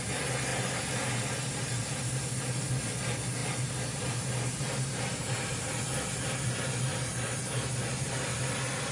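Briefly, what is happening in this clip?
Gas welding torch flame hissing steadily while a steel pipe is welded with filler rod, over a steady low hum.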